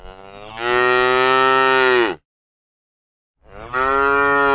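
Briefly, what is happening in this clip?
Cow mooing again and again.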